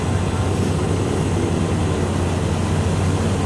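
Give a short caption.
Motorcycle engines at low speed: the rider's own Honda CBR600F inline-four running steadily, with other motorcycles close ahead, the pitch rising and falling a little with the throttle a few times.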